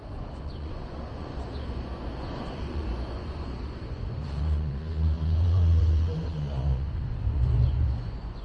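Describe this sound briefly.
City street traffic noise.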